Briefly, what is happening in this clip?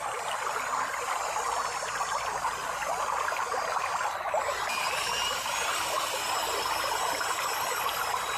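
Creek water flowing and trickling steadily.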